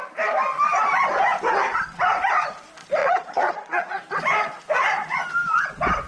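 A yard full of sled dogs barking, yipping and whining all at once, many voices overlapping without a break: the dogs are worked up with excitement before a run. A low rumble joins near the end.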